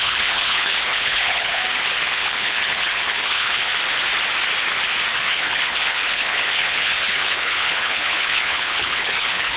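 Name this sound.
applause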